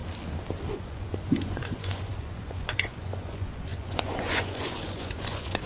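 A person drinking tea: quiet sips and the small clicks of a cup and thermos being handled, over a low steady hum.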